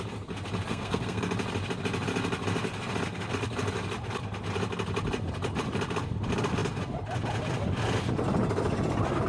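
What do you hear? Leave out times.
Big Thunder Mountain mine-train roller coaster rattling and clattering along its track in a steady, loud din of fast knocks, with wind rushing over the microphone.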